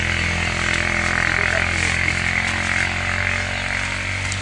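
A small engine running steadily, a low even drone that cuts off suddenly near the end.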